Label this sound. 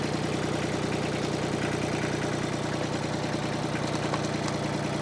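tractor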